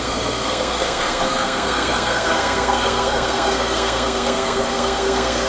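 Oxyhydrogen (HHO) torch flame burning steadily: an even hiss with faint held tones running through it.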